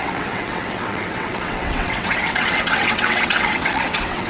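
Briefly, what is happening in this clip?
Sinker EDM cutting steel with a copper electrode under dielectric oil at a high power setting.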